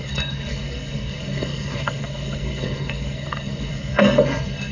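A ceramic serving bowl knocks sharply once on a wooden board about four seconds in, with a smaller knock just after, over a quiet steady low hum.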